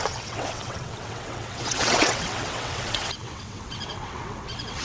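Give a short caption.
Small waves lapping and washing up onto a sandy beach.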